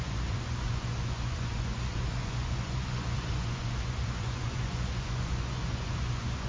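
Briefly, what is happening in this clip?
Steady rushing and splashing of Buckingham Fountain's water jets, with a steady low rumble underneath.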